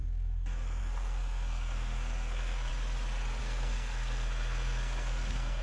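1986 VW Golf Mk2's 1.8-litre GX four-cylinder petrol engine idling steadily and evenly, purring, heard close at the open engine bay. Its earlier rough, stalling running is cured.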